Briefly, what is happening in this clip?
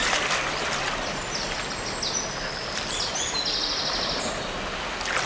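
Steady rush of flowing stream water, with birds chirping now and then in short runs of quick high notes.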